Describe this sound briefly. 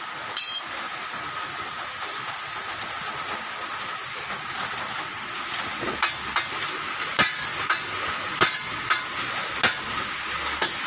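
Steady background hiss with a faint high whine.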